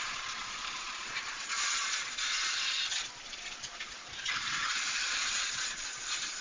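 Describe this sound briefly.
Cleaning fluid being poured from a plastic jerry can into a steel parts-washer tank: a steady, faint splashing hiss, with a few sharp knocks from the can.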